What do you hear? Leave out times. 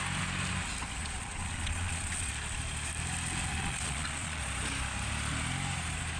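Farm tractor engine running as it works the field, a low, steady drone whose pitch rises and falls a little as the engine load changes.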